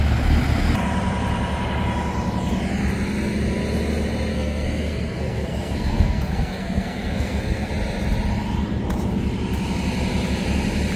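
Crawler bulldozer's diesel engine running steadily, its sound sitting mostly low.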